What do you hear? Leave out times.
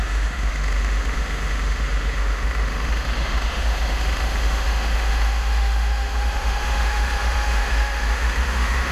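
Kart engine heard on board during a lap.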